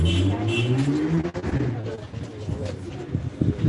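A low, drawn-out human voice, rising slowly in pitch for about a second and a half, followed by scattered knocks and handling noise.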